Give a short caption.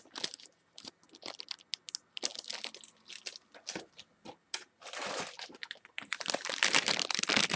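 Packaging handled by hand inside an open cardboard box, rustling and crinkling in short bursts.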